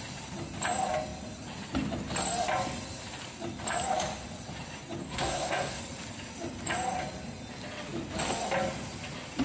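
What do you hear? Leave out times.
Automatic horizontal pouch packaging machine running its cycle.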